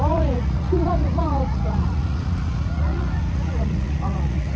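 Voices of people talking and children calling in the background, over a steady low mechanical hum like an idling engine.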